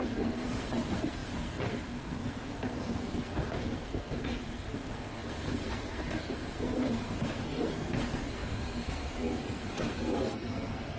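LHB passenger coaches rolling slowly over points and rail joints: a steady rumble with irregular sharp wheel clicks, roughly one a second.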